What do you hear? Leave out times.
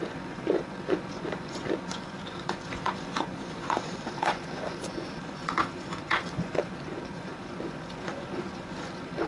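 Pieces of a fired terracotta pot being bitten and chewed along with red clay paste: irregular sharp crunches and clicks.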